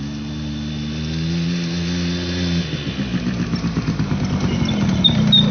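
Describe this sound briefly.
Small youth four-wheeler (ATV) engine coming closer.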